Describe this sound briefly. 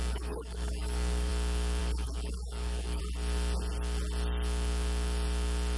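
Loud, steady electrical mains hum with a buzz of many overtones.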